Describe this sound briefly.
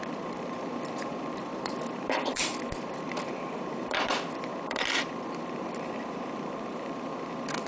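Sharp metallic clicks and clacks of a Master No. 3 laminated-steel padlock and lock picks being handled and knocked against a wooden table.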